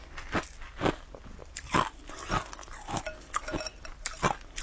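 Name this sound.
ice eating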